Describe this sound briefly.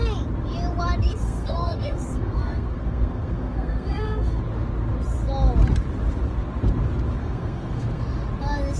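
Steady low road and engine rumble inside a moving car.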